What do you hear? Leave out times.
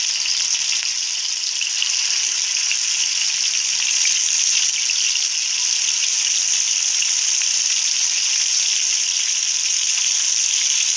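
Marinated chicken pieces sizzling steadily in hot coconut oil as more pieces are laid into the pan.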